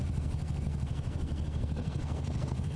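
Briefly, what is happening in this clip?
Royal Enfield Classic 350 single-cylinder engine running through an aftermarket long-bottle silencer, first as an evenly pulsing thump at idle.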